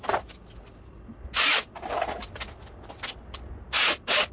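A handful of short scraping swishes as the rack's PVC parts and plastic snake bins are shifted and adjusted by hand, the loudest about one and a half seconds in and two close together near the end.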